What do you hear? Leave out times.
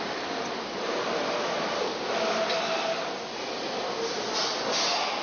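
Steady blowing machine noise, an even hiss with a faint whine that comes and goes.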